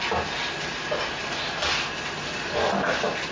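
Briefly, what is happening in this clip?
Chicken pieces being stirred in a frying pan on a gas stove: a utensil scrapes and knocks against the pan several times over a faint sizzle.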